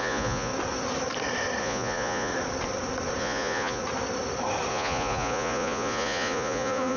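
A colony of honeybees buzzing steadily around an open hive, with a few light clicks as a hive tool and wooden frames knock together.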